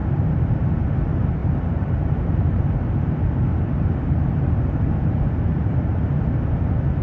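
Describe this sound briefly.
Airplane cabin noise in cruise flight: a steady, deep rushing drone of engines and airflow, with most of its weight in the low end and little treble.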